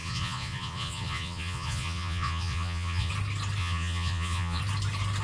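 Fish tank filter trickling and splashing water into the tank, with a steady low hum underneath.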